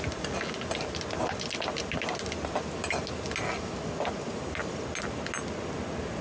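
Metal ladle clinking and scraping against a black metal kadai while stirring, with about a dozen sharp taps spread through, over a steady faint sizzle of hot frying oil.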